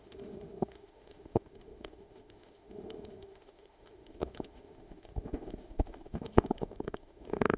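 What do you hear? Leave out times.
Muffled underwater sound picked up by a snorkeler's underwater camera.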